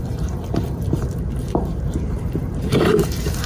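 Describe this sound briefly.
Wooden spoon stirring thick flour-and-water sourdough starter in a ceramic bowl.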